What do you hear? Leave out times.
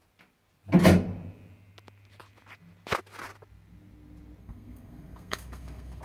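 Elevator doors being shut with several loud thunks and two brief high squeaks.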